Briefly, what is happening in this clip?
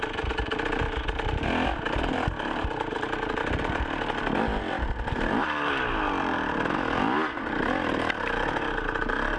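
Enduro dirt bike engine revving up and down continuously under load as it is ridden over rough forest ground, with occasional knocks and rattles from the bike.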